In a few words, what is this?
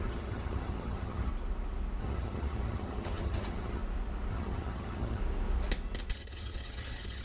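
welder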